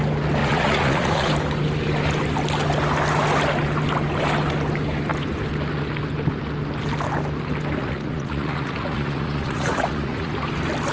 Sveio, Norwegen - Norway, Holsvik, bathing bay
At a bathing bay. The sounds of water lapping at the stony coast. A diver diving nearby in the shallow water. In the distance a motor boat.
international sound scapes - topographic field recordings and social ambiences
July 2012